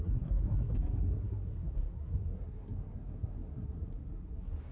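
Road and engine noise inside a moving car's cabin: a steady low rumble that slowly gets quieter toward the end.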